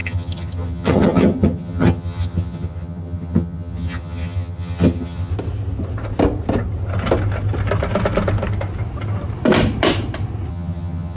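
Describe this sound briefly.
Scattered clicks and light knocks of things being handled, over a steady low hum.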